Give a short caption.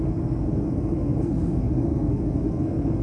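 Steady cabin noise inside a Boeing 737-800 airliner on approach: an even rumble of the CFM56 turbofan engines and the airflow, with a strong drone in it.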